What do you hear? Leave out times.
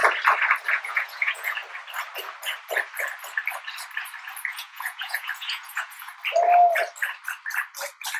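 Audience applause in a hall. It opens with a loud burst of cheering and clapping.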